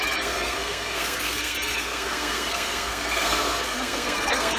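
Hand-held hair dryer running steadily, blowing air onto hair as it is styled over a round brush.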